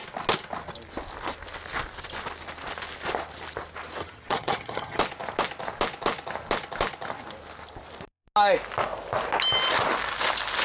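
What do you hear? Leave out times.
Handgun shots fired rapidly in strings, mostly in quick pairs, as a competitor shoots a practical-shooting stage, with short pauses between strings while moving between positions.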